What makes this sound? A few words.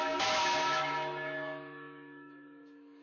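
church bell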